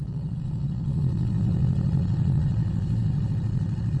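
2003 Subaru WRX's turbocharged flat-four idling through a 4-inch axle-back exhaust, a loud steady low rumble that rises slightly in level over the first second or so.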